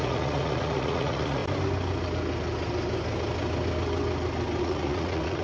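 Tractor's diesel engine running steadily at low revs, heard from inside the cab.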